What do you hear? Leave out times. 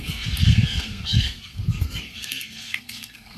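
Freshly boiled water being poured over ground coffee to brew it, with trickling and dripping.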